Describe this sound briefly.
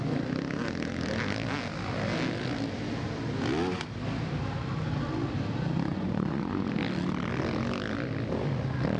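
Several motocross bikes' engines running hard and revving up and down as they race past on a dirt track, with the pitch rising and falling as the riders work the throttle.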